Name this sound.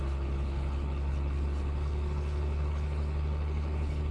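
diesel truck engine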